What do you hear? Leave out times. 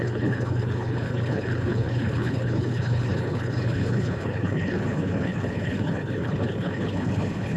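A hand sloshing through a sink full of water and leftover food.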